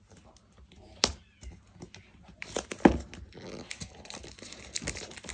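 Clear plastic shrink-wrap being picked at and peeled off a small cardboard box: scattered crinkles and crackles, with a sharper crackle about a second in and another around three seconds in.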